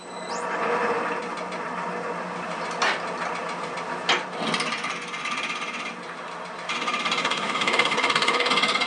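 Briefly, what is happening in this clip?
Wood lathe running with a drill bit in the tailstock being fed into the spinning yellow birch blank to bore a depth hole before hollowing the bowl.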